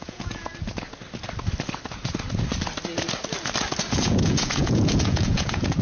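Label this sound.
horse hooves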